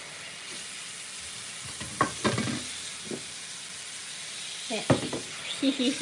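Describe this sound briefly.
Tap water splashing onto boiled soba noodles in a bamboo zaru basket as they are rubbed and rinsed by hand to wash off their stickiness, a steady rushing spray.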